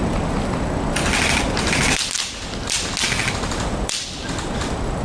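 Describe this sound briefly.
Airsoft guns firing: rapid bursts of clicks, with sharp single cracks between them.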